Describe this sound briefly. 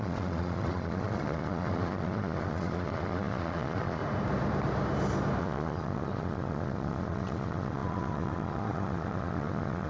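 Diesel multiple unit moving through the station, its engines giving a steady low drone with track noise.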